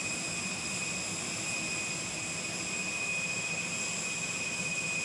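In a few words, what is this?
aircraft APU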